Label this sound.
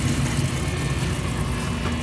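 simmering pot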